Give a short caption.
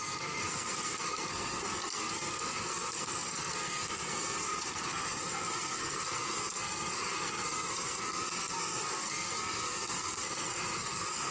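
Kobelco hydraulic excavator's diesel engine running steadily, with scattered sharp clicks over the constant machine noise.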